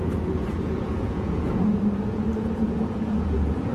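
Yongin EverLine light-metro train running between stations, heard from inside the car: a steady low rumble with a motor hum that steps up slightly in pitch about two seconds in.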